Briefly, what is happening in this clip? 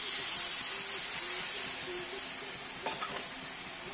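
Milk poured into a hot pan of ghee-roasted semolina (rava).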